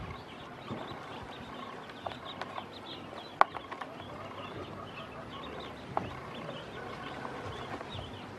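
Ducklings peeping continually while they feed and drink, many short high chirps overlapping. A couple of sharp taps stand out, one about three and a half seconds in and another near seven.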